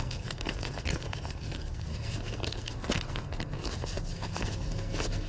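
Close rustling and crinkling of paper dollar bills being pulled out and counted by hand, with scattered small clicks and the rub of clothing near the microphone.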